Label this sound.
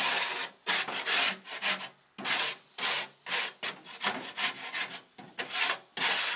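grill scraper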